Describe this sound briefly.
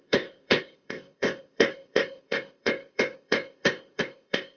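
Hand work on a small steel bar.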